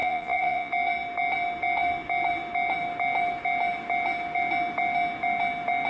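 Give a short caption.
Japanese level-crossing warning alarm ringing repeatedly in a fast, even rhythm: the crossing signalling an approaching train.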